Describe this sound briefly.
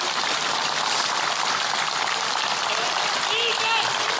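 Large outdoor crowd applauding steadily, a dense patter of many hands clapping.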